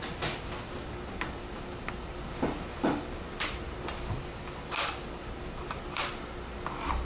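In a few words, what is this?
wooden blocks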